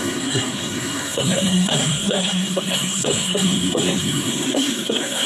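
Ground chili paste sizzling in hot oil in a large aluminium wok, stirred with a metal spatula. From about one and a half seconds in, the spatula clicks and scrapes against the wok about twice a second.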